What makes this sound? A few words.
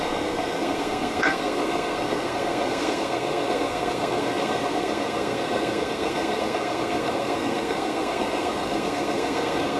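hum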